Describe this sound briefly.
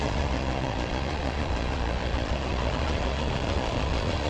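Mixed freight cars (covered hoppers, tank cars, boxcars, gondolas) of a long freight train rolling past.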